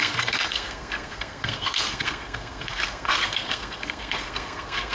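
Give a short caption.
Irregular small clicks, taps and crinkly rustles of hands working inside an opened ThinkPad T430 laptop, handling its thin cables and plastic and foil parts.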